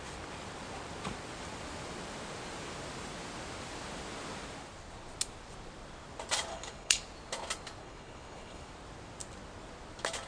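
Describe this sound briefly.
Woodland ambience: a steady rustle of leaves in the breeze.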